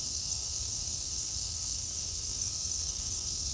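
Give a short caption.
Steady high outdoor insect drone.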